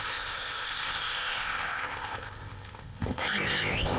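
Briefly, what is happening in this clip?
Traxxas Sledge RC monster truck's brushless electric motor whining under hard throttle, rising and falling in pitch, as its tires spin and scrabble through soft plowed dirt.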